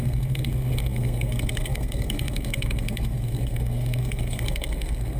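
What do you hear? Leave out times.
Car driving on town streets, heard from inside the cabin: a steady low engine and road hum, with a few short spells of higher-pitched hiss or rattle.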